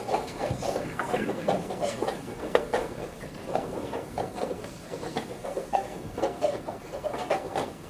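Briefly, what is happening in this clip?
Wooden chess pieces being set down and a chess clock being pressed during a blitz game: many short, sharp clicks and knocks, several close together, over a steady low murmur of a busy playing hall.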